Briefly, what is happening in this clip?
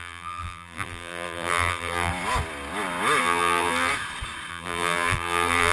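Dirt bike engine revving up and down repeatedly as the rider works the throttle, the pitch sweeping high and dropping back several times.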